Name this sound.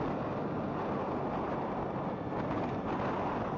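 motorcycle engine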